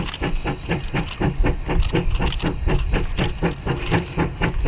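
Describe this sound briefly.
Steam locomotive No. 152 pulling a passenger train, its exhaust chuffing in a quick, steady rhythm over hissing steam.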